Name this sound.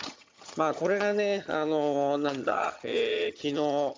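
shrink wrap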